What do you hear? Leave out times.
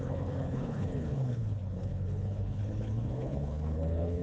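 Toyota Tacoma pickup's engine revving up and down under load as it ploughs through deep snow.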